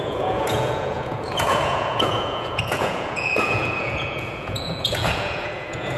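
Badminton rally: a string of sharp racket strikes on a shuttlecock, about one a second, echoing in a sports hall. Short high squeaks of court shoes on the floor come between the strikes, with voices in the background.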